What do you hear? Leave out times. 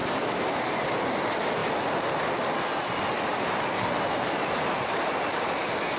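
The dense, unbroken hiss and crackle of many festival fireworks rockets being fired together at street level, with a few short falling whistles.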